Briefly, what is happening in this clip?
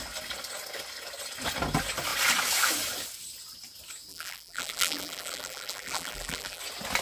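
Water running from a spout onto bamboo slats and splashing as a plastic basin is rinsed under it.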